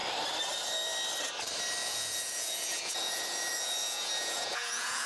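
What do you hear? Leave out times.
Miter saw cutting white PVC square downspout tubing.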